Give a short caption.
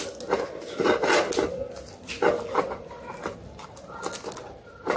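Irregular small clicks and rustles of hands handling and fitting a plastic cap and wire crankshaft onto a homemade Stirling engine's pipe.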